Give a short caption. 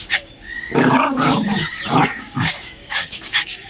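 Two Indian Spitz dogs play-fighting, growling in many short, irregular bursts.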